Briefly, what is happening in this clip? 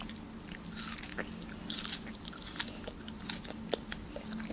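Close-miked biting and chewing of fresh pink and white strawberries: wet, juicy mouth sounds with many sharp clicks and smacks as the fruit is bitten and chewed.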